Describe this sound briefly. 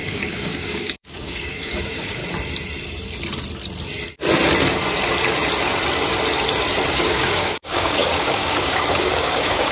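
Kitchen tap running steadily into a stainless steel sink, the water splashing over winged beans and leafy greens as they are rinsed by hand.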